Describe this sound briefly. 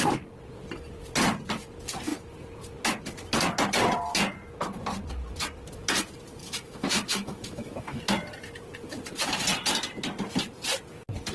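Metal boat-hull sheets being bent up with a wooden plank and a steel bar, giving irregular knocks and clanks.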